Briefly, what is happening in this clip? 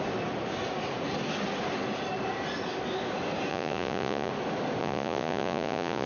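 Freight train of autorack cars rolling past at close range: a steady rumble and clatter of steel wheels on rail.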